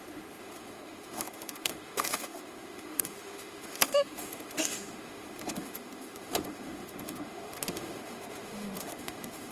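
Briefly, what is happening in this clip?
Screwdriver and small metal parts of a Holley 390 cfm four-barrel carburettor clicking and tapping as the carb is being taken apart: scattered short metallic clicks at irregular intervals.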